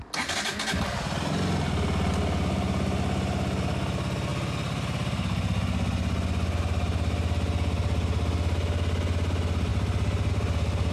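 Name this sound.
motorcycle engine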